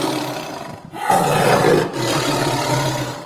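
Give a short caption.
Tiger roaring: several long roars, one after another.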